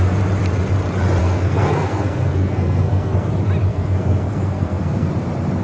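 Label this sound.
race car engines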